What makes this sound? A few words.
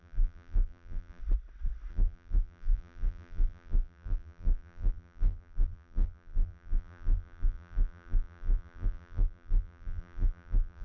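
footsteps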